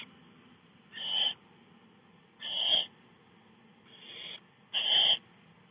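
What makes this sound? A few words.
barn owl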